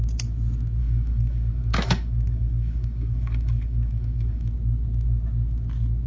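Paper being trimmed: a small click, then one louder crisp cut about one and a half seconds in, and a few faint clicks after, over a steady low hum.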